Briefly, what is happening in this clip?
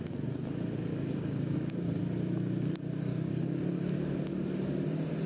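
Motorcycle engine running under way.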